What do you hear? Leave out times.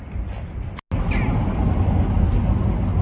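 Outdoor street background.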